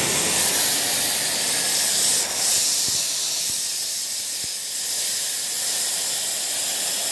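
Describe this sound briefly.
High-pressure water jet from a pressure washer hissing steadily as it sprays across the condenser coil fins of a VRF outdoor air-conditioning unit, washing the coil clean. The hiss dips and swells as the jet moves over the coil.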